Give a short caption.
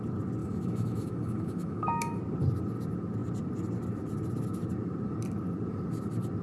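Watercolour brush stroking paint across paper: faint scratchy brushing with scattered small clicks, over a steady low hum.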